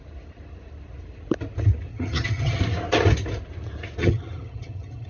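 Handling noise: a few sharp clicks and knocks with a rustling, scraping stretch in the middle, over a low rumble.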